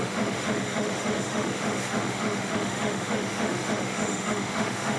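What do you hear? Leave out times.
Razor wire manufacturing machinery running, with a fast, even clatter over a steady machine hum.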